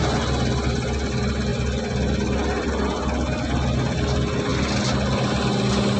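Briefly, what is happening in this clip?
Wheeled excavator's diesel engine running steadily with a low hum as it digs and loads a dump truck.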